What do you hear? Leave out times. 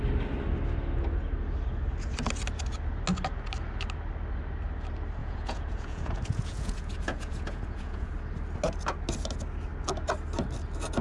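Scattered light clicks and knocks as a plastic funnel and clear hose are handled and set in place in a van's engine bay, over a steady low rumble.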